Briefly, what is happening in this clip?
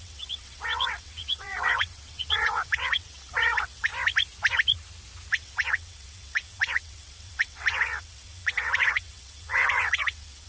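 Common quail calling over and over: short, sharp calls in quick runs with brief gaps, over a steady low hum.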